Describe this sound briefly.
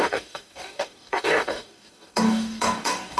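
Metal pots, pans and a stirring utensil clattering at a stove: a scattered series of short clinks and scrapes as pasta is stirred in its pot and cookware is handled.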